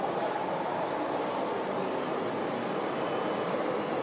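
Radio-controlled Komatsu WA470 wheel loader model running steadily as it drives with a full bucket of soil.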